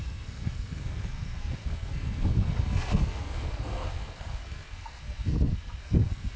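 Wind buffeting the microphone over river water lapping, with a swimmer splashing at the surface about two and a half seconds in and two short low thumps near the end.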